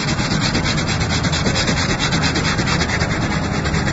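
Colored pencil shading on paper, the lead scratching in quick, even back-and-forth strokes while laying in a blue shadow.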